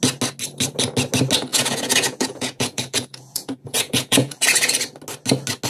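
Hand file rasping back and forth over the cut end of a metal ski-pole tube in quick, even strokes, about four a second, smoothing and deburring the cut edge.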